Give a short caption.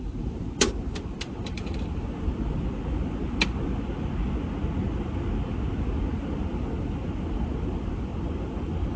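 Wind gusting against a minivan camper, heard from inside as a steady low rumble.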